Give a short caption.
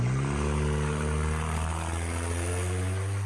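Front-wheel-drive Ford Fusion sedan doing donuts on wet concrete. The engine is revved hard and held at high revs while the tyres spin and squeal, and it eases off and comes back on several times.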